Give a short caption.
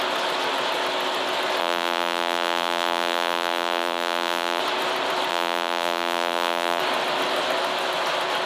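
Induma horizontal milling machine running at its slowest spindle speed under power feed, a single-tooth hand-ground high-speed-steel cutter cutting a tooth into solid brass. A steady, even machine noise with a constant hum.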